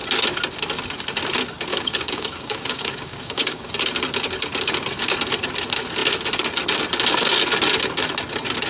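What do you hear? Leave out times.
Dog cart rolling fast over asphalt, its metal frame and wheels rattling in a dense, continuous clatter of rapid clicks.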